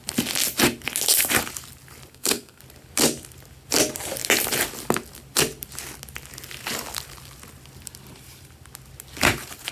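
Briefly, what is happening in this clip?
Thick glossy slime being stretched, folded and pressed by hand. It gives off irregular sticky crackles and sharp pops of trapped air, in clusters with short quiet pauses between.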